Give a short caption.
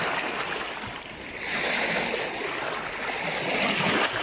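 Small waves lapping and washing over a pebble shore in shallow water, swelling and easing several times.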